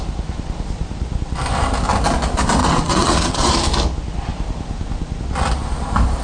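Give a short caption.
A small knife drawn along a steel ruler, scoring through the carbon-fibre skin of a vacuum-bagged foam wing.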